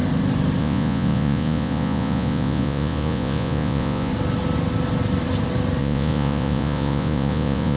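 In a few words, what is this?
monkey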